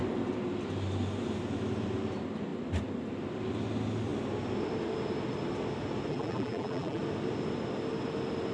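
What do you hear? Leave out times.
Hino 500 truck's diesel engine running under way, heard from inside the cab, its note drifting up and down with engine speed, with stretches of heavier low rumble.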